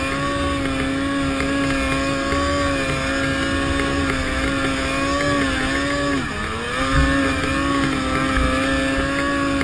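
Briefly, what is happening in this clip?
Snowmobile engine running under throttle as the sled rides down through deep snow, its pitch dipping and rising several times with the throttle.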